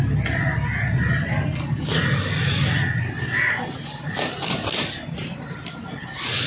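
Rooster beating its wings: a quick run of sharp flaps about four to four and a half seconds in.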